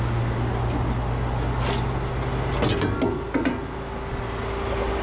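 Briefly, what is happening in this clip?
Rollback tow truck's engine running steadily.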